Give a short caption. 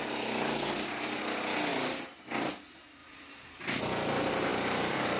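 Electric demolition hammer running, chipping up a tiled concrete floor.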